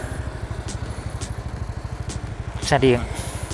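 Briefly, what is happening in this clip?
Motor scooter engine running steadily at low road speed under the rider's camera, a low rumble with a rapid, even pulse.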